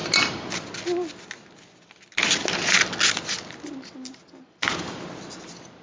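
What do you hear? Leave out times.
A folded paper cone rustling and crinkling with sharp little clicks as it is handled and fitted into the neck of a small bottle, in three short bursts.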